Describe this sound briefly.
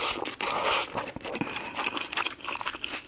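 Close-miked chewing and wet mouth clicks of someone eating sauce-covered seafood boil, king crab and shrimp.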